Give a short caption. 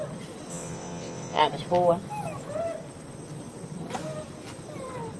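Young macaque monkeys calling: short, high-pitched chirps and squeals that rise and fall in pitch.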